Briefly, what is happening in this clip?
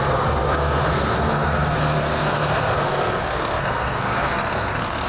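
Japanese mini truck's small engine running hard as it ploughs through deep snow, with a steady rushing noise over it.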